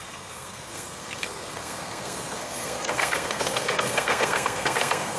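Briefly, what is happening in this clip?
Miniature steam train passing close by.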